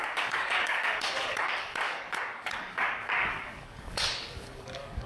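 A person clapping hands: about a dozen sharp claps at an uneven pace, ending about four seconds in.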